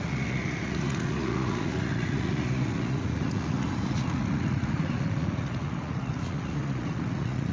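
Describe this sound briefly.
Steady low rumble of a motor vehicle engine running nearby, with a few faint clicks.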